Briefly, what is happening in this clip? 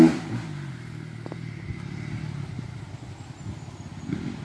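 Dirt bike engine revving hard and easing off as it rides past several times on a dirt track. The engine note rises and falls with each burst of throttle and is loudest as the bike goes by.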